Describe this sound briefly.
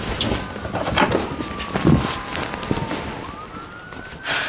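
Emergency vehicle siren wailing, its pitch rising and falling slowly, with knocks and thumps over it.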